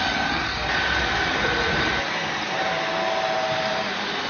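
HO scale model passenger train running past close by on the layout, a steady rumble with a high tone that drops away about two seconds in. A brief steady two-note tone follows.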